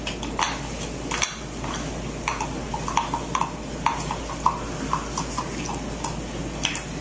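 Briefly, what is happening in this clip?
Scattered light clicks and clinks over a steady low hum.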